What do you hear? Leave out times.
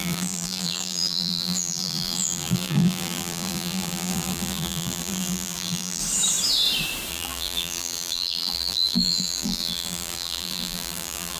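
Several woodland songbirds singing and calling at once, short chirps and trills overlapping without pause.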